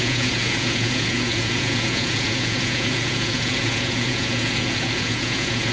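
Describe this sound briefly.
Beef steaks sizzling steadily in butter and oil in a frying pan.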